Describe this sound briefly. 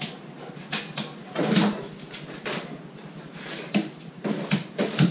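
A Rottweiler's claws clicking on a tiled floor.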